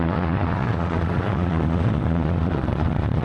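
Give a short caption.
Car running, with a steady rushing noise over the engine.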